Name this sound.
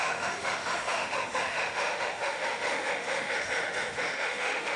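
model train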